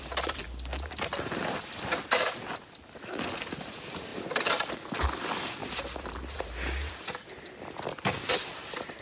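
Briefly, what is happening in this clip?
Push broom on an extendable pole pushing snow across the glass of solar panels, with irregular scrapes and knocks and the snow sliding off and falling.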